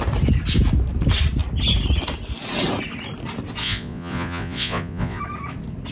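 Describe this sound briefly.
Crackling, clicking and rustling of a plastic blister pack and its cardboard backing being pulled open by hand. A few short chirps from pet birds come through between the crackles.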